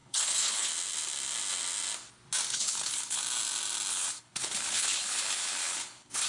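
Millermatic 252 MIG welder's arc crackling in a series of short tack welds on a steel axle gusset: four bursts of about one and a half to two seconds each, with brief pauses between, the last starting near the end.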